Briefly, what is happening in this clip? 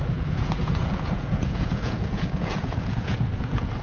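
Footsteps crunching irregularly over loose ballast stones and leaf litter, over a steady low rumble.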